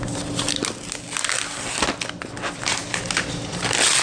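Thin protective wrap sheet rustling and crinkling as it is peeled off a new MacBook, with a run of small sharp clicks and crackles from handling the laptop and its box; the crinkling is loudest just before the end.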